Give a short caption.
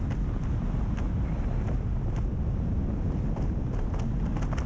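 Airflow buffeting the camera microphone during a tandem parachute descent under canopy: a loud, steady wind rumble with scattered sharp ticks.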